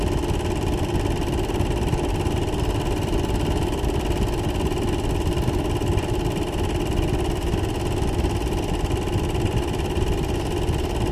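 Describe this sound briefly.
Steady machine hum and whir with a low rumble, unchanging in pitch or level.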